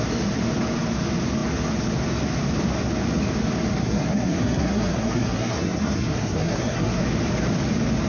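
Seoul Subway Line 2 train running through the tunnel, heard from inside the car: a steady rumble of wheels on rail with a faint steady hum underneath.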